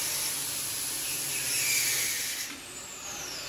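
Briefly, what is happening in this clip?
Electric drill spindles on a Yaskawa robot arm running and drilling holes in an aluminium roof rail, over a steady machine hum. A high hissing whine cuts in and out several times, with a few brief sharper squeals.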